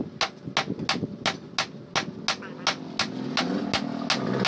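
Hand hammer beating a red-hot rebar knife blade on a steel anvil: steady, evenly spaced ringing blows, about three a second. A hiss builds up near the end.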